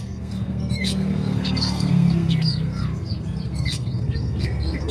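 Long-tailed shrike (cendet) singing busily: a quick string of short, sharp chirps and downward-sweeping whistled notes, over a low steady hum.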